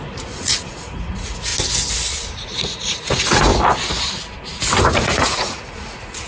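Printed paper sheets being handled and rustled: two sharp clicks a second apart, then two short spells of paper rustling.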